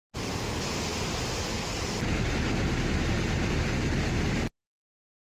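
Steady loud rushing noise that grows deeper about two seconds in and cuts off abruptly to silence near the end.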